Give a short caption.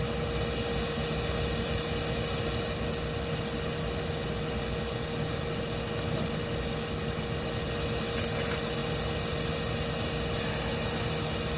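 Steady machine hum with a constant mid-pitched tone, like a fan or blower running, with a few faint ticks of small parts being handled.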